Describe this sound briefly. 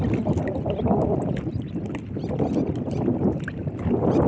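Wind rumbling on the microphone over water lapping against the side of a small open boat: a steady, uneven noise with no speech.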